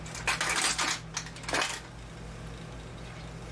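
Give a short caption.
Metal tools and parts clinking and clattering on a workbench as they are handled.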